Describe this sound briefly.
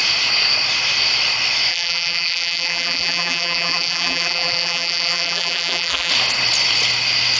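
Steady, continuous chirring of night insects such as crickets.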